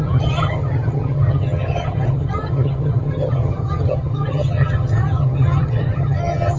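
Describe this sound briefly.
Sydney Metro train running through a tunnel: a steady, loud low drone from the train and its wheels on the rails, with indistinct passenger chatter over it.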